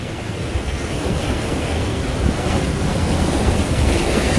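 Wind rumbling and buffeting on the microphone, building up over the seconds, with a rushing, water-like noise.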